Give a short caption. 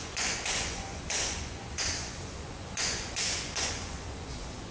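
Chalk writing on a chalkboard: about nine quick strokes, each starting with a sharp tap and trailing off in a short scrape.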